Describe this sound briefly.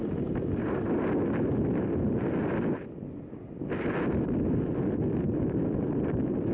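Wind buffeting the microphone of a camera riding along on a moving mountain bike: a loud, steady low rush.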